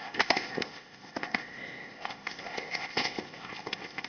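Irregular light clicks and scuffles of a Shih Tzu's claws scrabbling on a hardwood floor as the dog squirms and rolls.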